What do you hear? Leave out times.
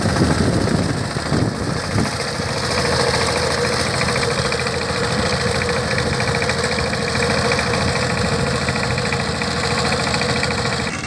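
Single-cylinder diesel engine of a two-wheel power tiller running steadily under load while its cage wheels plough through flooded paddy mud.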